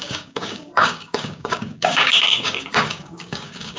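Pestle pounding and grinding shallots in a mortar (cobek): irregular knocks a few times a second, with a longer scraping grind about two seconds in.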